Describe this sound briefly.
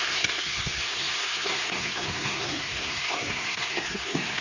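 Food frying in a hot pan.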